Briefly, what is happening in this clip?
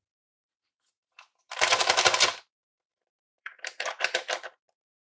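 Paper crinkling and rustling as a handmade paper blind bag is handled and opened and a paper cutout slid out.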